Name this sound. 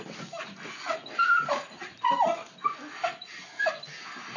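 dog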